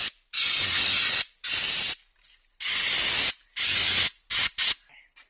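Aerosol spray can hissing as it is sprayed, in repeated bursts of about half a second to a second, with a few short puffs near the end.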